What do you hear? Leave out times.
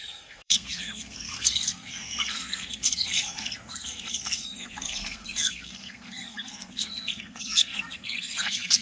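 A flock of caged budgerigars chattering with many overlapping chirps and squawks.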